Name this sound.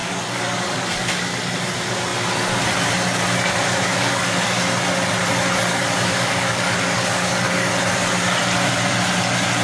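machine hum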